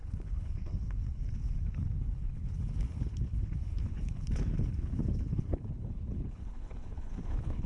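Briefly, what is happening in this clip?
Mountain bike descending a dirt singletrack: steady wind rumble on the microphone and tyre noise on the dirt, with frequent clicks and rattles from the bike over bumps.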